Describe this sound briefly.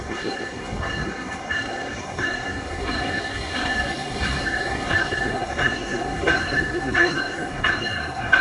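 A train passing, with steady high tones over the running noise and a regular beat of clicks that grows louder.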